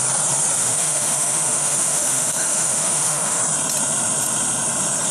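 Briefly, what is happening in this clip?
Backpacking gas stove on a Primus canister being set going: a few handling clicks.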